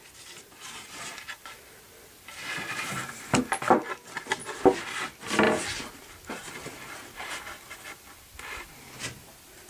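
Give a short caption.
Cordless drill running in short bursts, drilling and driving into pine 1x8 boards to fit the brackets of a wooden frame, amid knocks of the boards and tools being handled.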